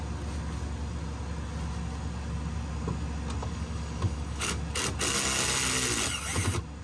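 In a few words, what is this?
power tool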